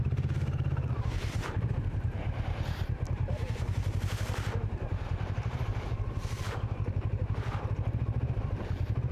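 Kawasaki Versys 650 parallel-twin motorcycle engine running steadily under way, a fast even pulse, with a few brief bursts of rushing hiss over it.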